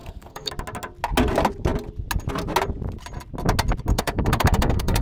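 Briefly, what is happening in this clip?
Angle grinder cutting a slot into a steel 7/8-inch socket clamped in a vise, in several bouts, its pitch wavering as the disc bites into the metal.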